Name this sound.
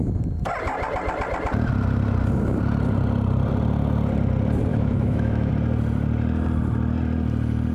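motorcycle engine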